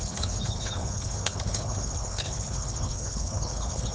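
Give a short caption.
Insects in a summer meadow trilling steadily in a high, finely pulsing pitch, over a faint low rumble.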